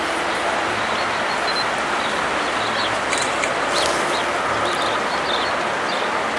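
Outdoor mountain-valley ambience: a steady hiss of background noise with a few faint, short chirps and ticks scattered through it.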